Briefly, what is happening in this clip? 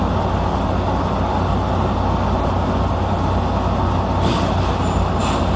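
A JR 115-series electric train standing at the platform, its onboard equipment giving a steady low hum.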